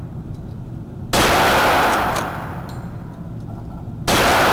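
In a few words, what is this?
rifle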